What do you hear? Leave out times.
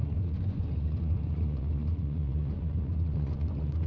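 Vehicle engine and road drone heard from inside the cab while driving.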